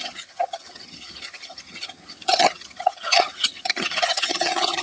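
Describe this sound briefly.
Hand tools working at the bolts of a motorcycle's front sprocket cover: irregular clicks, light metal clinks and scraping.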